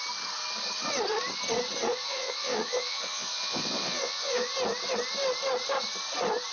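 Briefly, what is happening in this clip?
Angle grinder fitted with a chainsaw-chain carving disc, running and cutting into a walnut branch. A steady high motor whine dips briefly in pitch each time the disc bites into the wood, over a constant hiss of cutting, with many short knocks.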